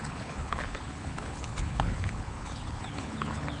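A toddler's light, irregular footsteps in plastic sandals on asphalt, over a low steady outdoor rumble.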